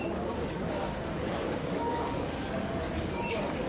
Train station - ambiance - quiet french walla - line for tickets
Early morning in a train station.
Waiting in a line for sanning tickets and access the train platform.
French walla.
people, scan, ambiance, walla, crowd, train, city, atmosphere, field-recording, departure, station, platform, ambient, rail, french, ambience